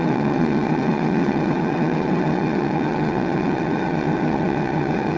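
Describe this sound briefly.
John Deere 6620 combine running under load while harvesting corn, its engine and threshing machinery droning steadily inside the cab.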